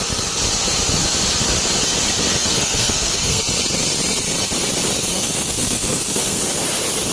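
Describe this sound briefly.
Band sawmill ripping a thin board off a teak log: a loud, steady blade-and-motor noise.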